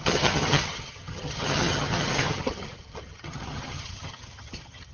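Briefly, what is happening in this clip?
A heavy woven rug rustling and dragging over the ground as it is pulled, in several noisy bursts.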